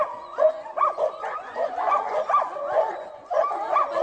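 A pack of sled dogs yipping and whining together, many voices overlapping in short rising-and-falling cries, with a brief lull about three seconds in.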